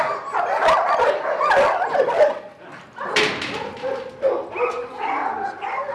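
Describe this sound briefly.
Many shepherd dogs barking and yelping together in their kennel runs, a dense, continuous chorus.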